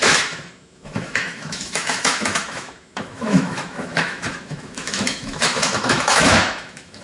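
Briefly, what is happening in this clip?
A cardboard box being opened by hand: irregular scrapes, rustles and knocks of cardboard flaps and packing being pulled out.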